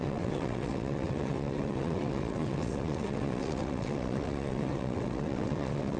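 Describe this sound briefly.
Steady cabin noise inside a McDonnell Douglas MD-88 airliner in descent: the rumble of its rear-mounted Pratt & Whitney JT8D turbofans mixed with airflow over the fuselage. It stays loud and even, with a few faint ticks.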